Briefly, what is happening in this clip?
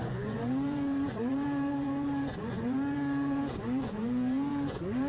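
Boondocker-turbocharged Polaris two-stroke mountain snowmobile engine run hard in deep powder.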